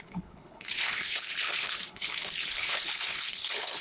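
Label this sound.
foil wrapper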